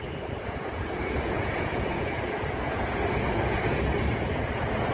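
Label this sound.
electric train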